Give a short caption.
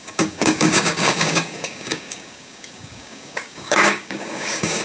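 A cardboard shipping box being cut open with a utility knife and unpacked: scraping and rustling of cardboard and packing tape, broken by scattered sharp knocks and taps.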